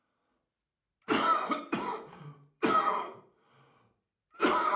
Sound effects > Human sounds and actions
Wheezy cough recorded with a Zoom H5studio.
cold, Zoom-H5s